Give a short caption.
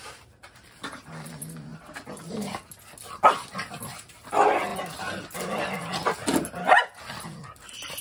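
Two Australian Shepherds play-fighting, growling and barking at each other in repeated bursts with short pauses between.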